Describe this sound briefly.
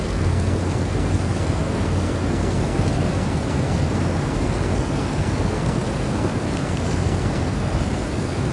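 Heavy rain pouring onto wet pavement, a dense, even hiss that holds steady without letup.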